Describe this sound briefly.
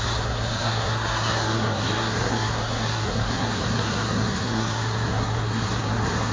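A small motorboat running steadily under way, its engine a low, even hum, with wind buffeting the microphone and water rushing along the hull.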